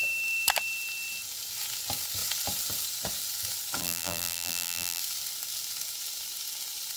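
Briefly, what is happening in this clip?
Onions, tomatoes and green chillies frying in a non-stick pot with a steady sizzle.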